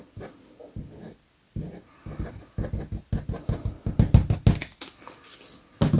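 Plastic squeeze bottle of liquid craft glue pressed and its nozzle drawn along a paper strip: a run of short, irregular scratchy rubbing sounds, thickest in the middle, with a louder rustle near the end.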